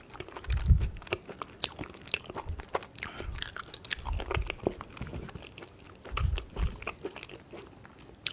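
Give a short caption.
Close-miked chewing and biting of yukhoe (raw beef tartare) with crisp Korean pear strips: wet, sticky chewing mixed with irregular crunches and small clicks. A few low thumps stand out.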